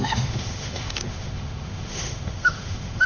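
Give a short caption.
Five-week-old bullmastiff puppies whimpering and squealing.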